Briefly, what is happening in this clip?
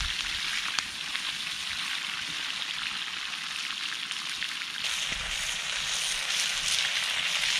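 Steak sizzling in a frying pan over a campfire.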